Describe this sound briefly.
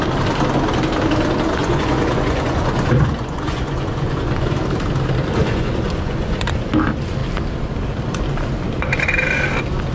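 Steady background noise of a rainy city street, with a low hum running under it. A few short sharp knocks and clicks stand out.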